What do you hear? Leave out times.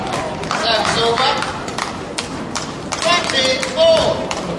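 Badminton match play: many sharp, irregular knocks of racket strikes on the shuttlecock and footfalls on the court, with voices over them.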